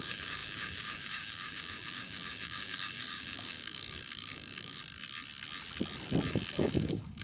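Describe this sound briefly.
Fishing reel being cranked to wind in a hooked fish.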